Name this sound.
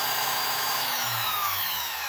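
power spindle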